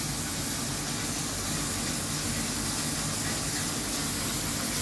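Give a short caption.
A CNC machining centre rough boring a bore with an old URMA roughing head taking about 3 mm per side, under flood coolant. A steady hiss and splash of coolant spray over the low, even hum of the spindle and cut.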